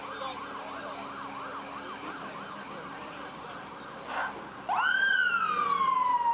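Emergency vehicle siren: a fast warbling yelp, about three to four cycles a second, switching after about four and a half seconds to a louder wail that rises quickly and falls slowly.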